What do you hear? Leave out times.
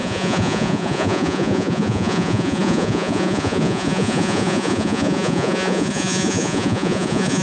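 Passenger train running along the track with a steady rolling rumble.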